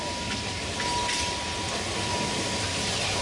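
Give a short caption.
Narrow-gauge steam locomotive 99 1734-5 rolling slowly towards the listener, getting steadily louder as it approaches, with a few sharp clicks from its wheels on the track.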